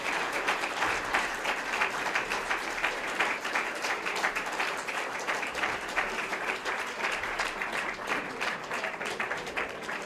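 Theatre audience applauding: a dense, steady clatter of many hands clapping that slowly fades.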